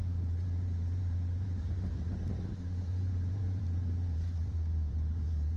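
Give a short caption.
Car engine and road noise heard inside the cabin while driving, a steady low drone.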